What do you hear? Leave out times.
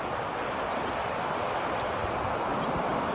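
Steady hiss of small waves washing onto a sandy shore, mixed with wind.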